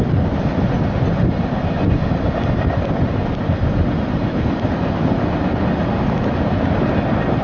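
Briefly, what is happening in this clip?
Hopper cars of a freight train rolling along the track: the steady noise of steel wheels on rails.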